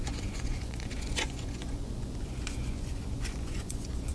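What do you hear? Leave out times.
Paper cutouts handled and rustled, with a few scattered small clicks, as metal brad paper fasteners are pushed through holes to join the pieces.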